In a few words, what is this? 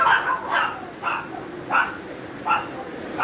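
dog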